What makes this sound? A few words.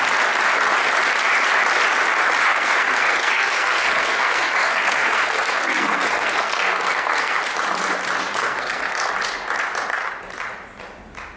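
applause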